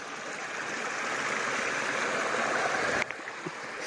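Water rushing and splashing close by, swelling over about three seconds and then cutting off suddenly.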